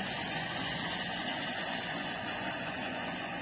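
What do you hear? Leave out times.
Scag Turf Tiger zero-turn mower with a Caterpillar diesel engine, running steadily under load with the deck blades spinning as it cuts thick, tall grass.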